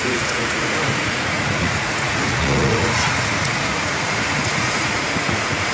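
Heavy rain falling steadily: a continuous, even hiss. A short pitched sound cuts through it about halfway through.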